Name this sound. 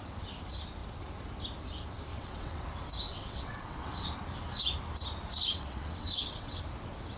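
canary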